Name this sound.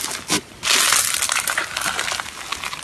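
slime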